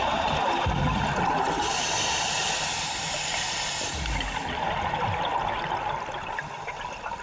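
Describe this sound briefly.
Scuba diver breathing through a regulator underwater: short hissing inhalations alternating with gurgling, bubbling exhalations, several breaths in a row.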